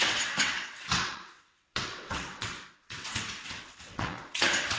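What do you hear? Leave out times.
Soccer balls being kicked into a rebounder net and bouncing back onto a hardwood floor: a quick, irregular series of thuds and slaps, each trailing off in the room's reverberation.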